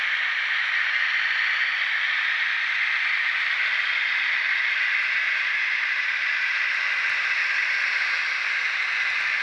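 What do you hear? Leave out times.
Diesel railcar engine sound from an ESU LokSound V3.5 decoder in a KATO HO-scale KiHa 82 model, played through its small onboard speaker. It is a steady, hissy rasp with almost no bass.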